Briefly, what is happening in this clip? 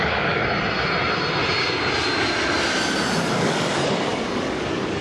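Jet engines of a twin-engine airliner on landing approach, passing low overhead: a loud, steady roar with a high whine on top.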